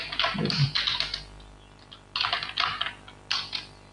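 Computer keyboard typing in quick bursts: a run of keystrokes over the first second or so, a pause of about a second, then two shorter bursts.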